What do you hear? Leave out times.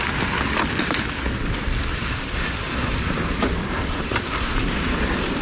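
Riding noise of a mountain bike descending a dirt trail: wind rumbling on the rider's camera microphone over tyre noise, with a few sharp knocks and rattles from the bike.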